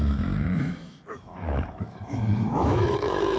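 Orc roaring in a film fight: a low growl in the first second, then a long, loud roar from under three seconds in until the end.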